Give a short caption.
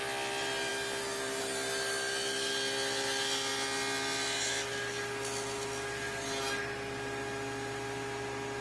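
Table saw running steadily with a constant humming tone as a walnut board is pushed through on a miter gauge to cut notches.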